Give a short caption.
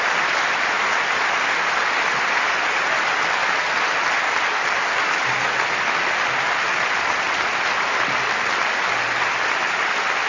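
A large concert audience applauding, a dense and steady clapping that begins as the orchestra's final chord cuts off.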